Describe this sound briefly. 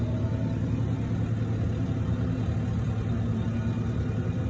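Engine of a large-tyred piece of yard equipment running steadily at idle, heard from its open operator's cab, with a constant low hum.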